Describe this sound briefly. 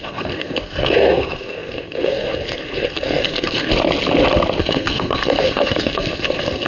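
Mountain bike riding down a dirt singletrack: tyre noise on the dirt, with many irregular rattles and knocks from the bike over bumps and roots, and wind on the microphone.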